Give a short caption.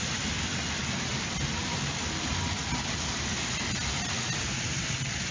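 Rain and city traffic on a soaked road: a steady hiss of rain and tyres on wet asphalt over the low rumble of car engines.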